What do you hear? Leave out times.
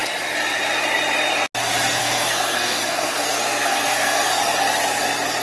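Hot-water extraction machine's vacuum drawing steadily through an upholstery tool as it is stroked across a fabric sofa cushion.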